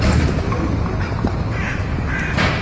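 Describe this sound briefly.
Several short bird calls over a steady low background noise.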